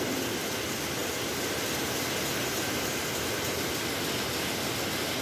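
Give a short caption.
Steady, loud clatter of rapier looms running in a weaving shed, an unbroken mechanical din.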